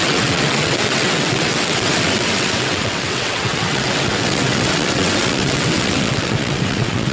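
Steady rush of ocean waves and wind.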